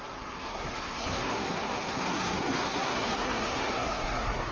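Sea surf breaking and washing over rocks at the shoreline, a rushing wash of foam that swells about a second in and eases toward the end.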